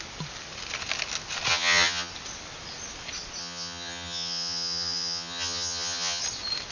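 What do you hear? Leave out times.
Stream water gurgling and splashing into a plastic bottle held under the surface, with bursts of crackly clicks as it fills.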